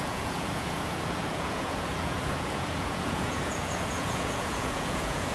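Steady rushing outdoor noise with no break, with a quick run of about seven faint high chirps about three and a half seconds in.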